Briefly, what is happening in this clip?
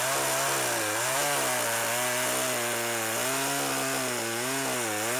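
Poulan Pro 42cc two-stroke chainsaw cutting through a sugar maple log. The engine holds high revs under load, its pitch dipping and recovering again and again as the chain bites into the wood.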